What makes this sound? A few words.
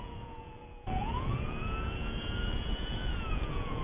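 police siren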